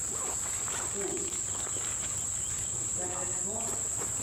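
Insects shrilling in one continuous, steady high-pitched drone, with faint voices under it.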